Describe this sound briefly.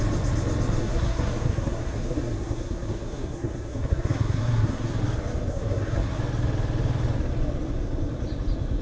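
Motorcycle engine running while riding.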